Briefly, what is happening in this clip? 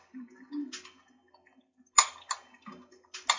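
A serving spoon and lids clinking and scraping against a metal cooking pot and dishes while food is dished up: a dozen or so sharp, irregular clinks.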